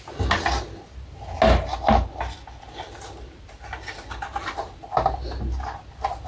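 Handling of a plastic detergent drawer and a drinking glass in a ceramic sink: a few soft knocks, then two sharp knocks about one and a half seconds in, the loudest sounds. After that comes soft rustling and scraping as white powder is poured into the drawer.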